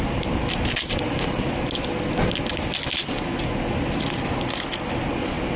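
Taped cardboard packing being cut, pried and ripped open with a hand tool: irregular tearing, scraping and sharp clicks, over a steady background hum.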